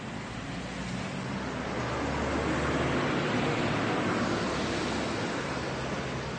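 Street traffic noise: a motor vehicle passing with a low engine hum, the noise swelling to its loudest in the middle and fading toward the end.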